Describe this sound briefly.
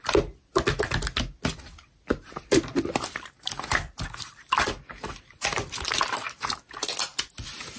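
Clear slime being stretched, pressed and squeezed by hand, giving a rapid run of sticky clicks and little pops of trapped air.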